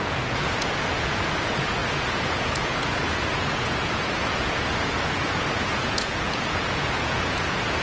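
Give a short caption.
Steady rush of a river, with a few sharp pops from a burning wood campfire scattered through it.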